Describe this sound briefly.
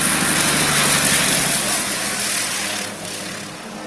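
A Van's RV-10 light aircraft's piston engine and propeller at low power as it flies low past on landing.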